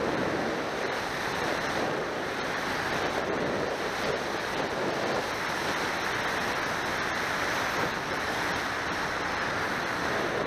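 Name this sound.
wind noise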